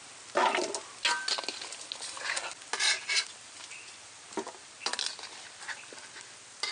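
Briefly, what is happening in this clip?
Irregular clinks, taps and knocks of food preparation: a knife against a plate, a cleaver cutting through a lime onto a wooden board, and the clatter of a steel tray being handled.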